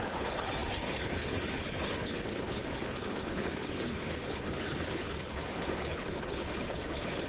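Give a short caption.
Freight train cars rolling steadily past at close range. Tank cars and boxcars make a continuous rumble of steel wheels on rail.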